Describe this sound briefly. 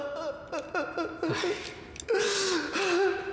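A man sobbing.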